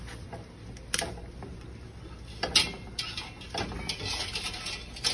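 Metal tongs and a whole steamed mud crab clinking and scraping against a stainless steel pot and its wire steaming rack as the crab is lifted out, with about four sharp clinks among softer rattling.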